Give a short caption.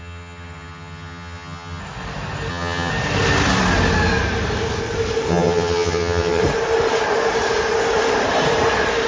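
A container freight train approaches and passes through the station.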